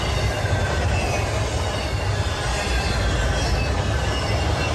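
Norfolk Southern intermodal freight train's trailer-carrying flatcars rolling by: a steady rumble of steel wheels on the rails, with faint high wheel squeal.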